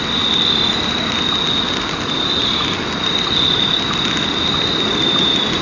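Crickets trilling steadily in one continuous high-pitched tone, with a brief break near the end, over a low, even background rumble.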